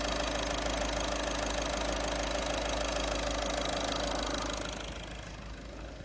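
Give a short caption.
Volkswagen Golf 6's 1.6 TDI (CAYC) four-cylinder common-rail diesel running at a steady idle.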